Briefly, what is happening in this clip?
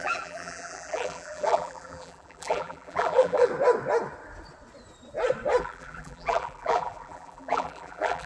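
Farmyard animal calls: a dog barking over and over while roosters crow, in repeated short calls all the way through.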